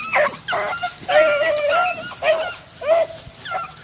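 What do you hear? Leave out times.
A pack of beagles baying as they run a rabbit: many overlapping yelping, howling calls at once.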